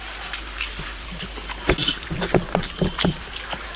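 Several people eating rice and fish curry with their hands: wet chewing and lip-smacking with scattered clicks, the sharpest one about two seconds in.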